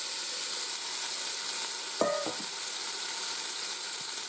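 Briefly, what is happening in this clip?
Green beans sizzling in hot oil in the Ninja Foodi's inner pot on sear/sauté mode.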